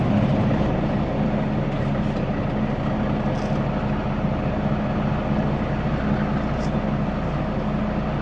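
Kenworth T680 semi truck's diesel engine idling with a steady low hum, heard from inside the cab.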